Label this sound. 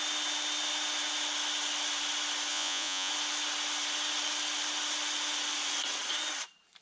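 drill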